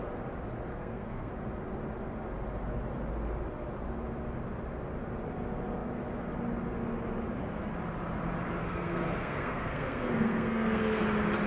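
Motorcycle engine running with a steady drone, getting louder and brighter about nine and a half seconds in.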